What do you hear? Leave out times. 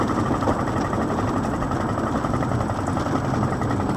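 Engine of a small ride-on miniature railway locomotive running with a fast, even putter while the train moves along.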